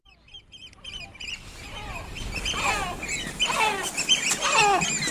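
Great black-backed gulls and oystercatchers giving repeated alarm calls, starting about half a second in and growing louder and busier. The birds are agitated at a person near their nests.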